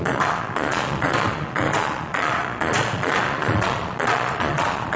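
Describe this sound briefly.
Table-tennis rally.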